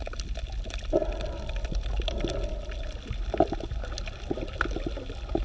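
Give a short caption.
Underwater sound picked up by a camera beneath the surface: a steady low rumble of moving water, with many scattered sharp clicks and a hollow wash that swells and fades at times.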